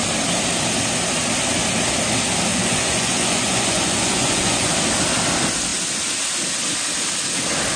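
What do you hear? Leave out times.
Waterfall roaring: a loud, steady rush of falling water.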